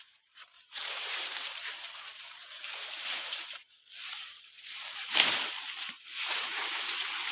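Dry sugarcane leaves and stalks rustling and crackling as a sugarcane stalk is pulled and broken off by hand, with one louder sharp crack about five and a half seconds in.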